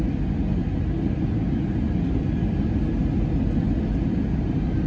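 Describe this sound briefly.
Airbus A320 cabin noise on a night descent: the steady low rush of the engines and airflow.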